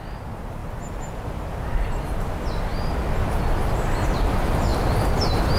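Outdoor ambience: several short bird chirps over a steady rushing noise that swells steadily louder.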